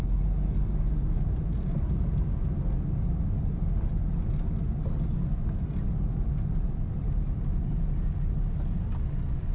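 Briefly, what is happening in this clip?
Suzuki Mehran's small three-cylinder petrol engine running as the car drives in slow city traffic, heard from inside the cabin; a steady low drone whose note shifts a few times as it speeds up and slows.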